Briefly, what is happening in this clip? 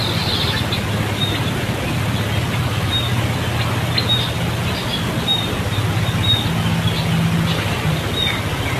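Small birds chirping.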